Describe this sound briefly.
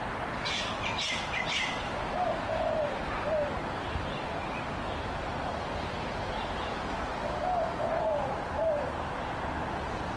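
A bird calling outdoors: short, low, arched notes in small groups, repeated several times.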